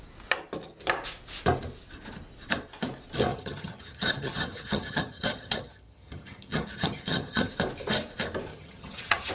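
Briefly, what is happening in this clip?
Draw knife shaving a wooden 2x4 held in a bench vise: short scraping strokes in quick, irregular runs, broken by a few brief pauses, as the handle's grip end is roughed into a rounded shape.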